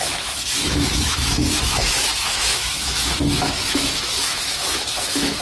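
Handwriting: a pen scratching across the writing surface in short strokes, with a few soft knocks as it is lifted and set down.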